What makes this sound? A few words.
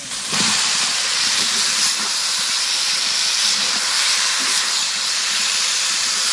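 frying food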